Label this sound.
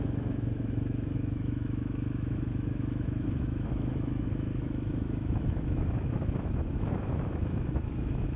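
ATV engine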